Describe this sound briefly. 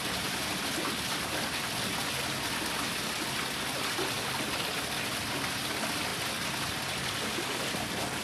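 Water pouring steadily from a wall outlet into a pool, an even, unbroken splashing.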